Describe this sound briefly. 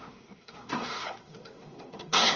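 Hand-rubbing a steel knife blade clamped in a vise with an abrasive.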